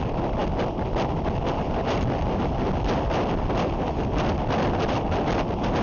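Heavy wind buffeting on a motorcycle-mounted camera's microphone at road speed, loud and continuous with frequent gusty crackles. The motorcycle's running noise sits underneath it.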